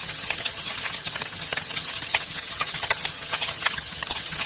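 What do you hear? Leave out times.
Chicken feet frying in hot oil in a wok, sizzling and crackling steadily as they are stirred with a spatula.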